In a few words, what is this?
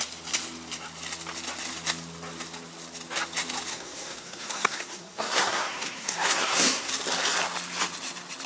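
dog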